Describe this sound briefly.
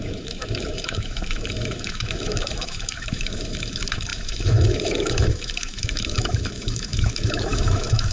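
Water heard from underwater: muffled sloshing and bubbling, with many fine clicks and a few low thumps.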